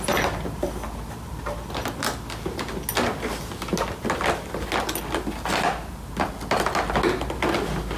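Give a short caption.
A roll-up rescue stretcher being unstrapped and rolled up by hand.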